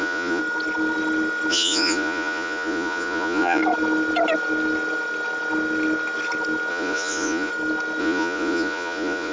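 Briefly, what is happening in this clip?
A steady, slightly pulsing hum, broken by a few brief high squeaks and clicks.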